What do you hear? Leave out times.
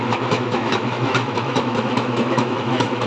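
Several barrel drums beaten with sticks together in a fast, continuous roll of dense strokes.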